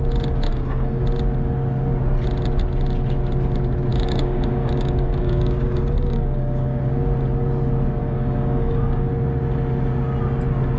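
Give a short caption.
Hitachi ZX48U mini excavator's engine running steadily under load with the even whine of its hydraulics, which dips briefly a few times as the arm digs and dumps mud, heard from the operator's seat.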